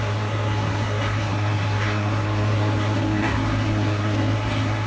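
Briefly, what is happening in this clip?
A heavy engine idling steadily with an even low hum.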